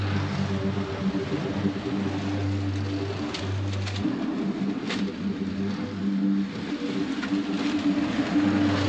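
Walk-behind push mower engine running under load while cutting grass, its pitch shifting slightly up and down, with a few brief clicks about three and a half and four and a half seconds in.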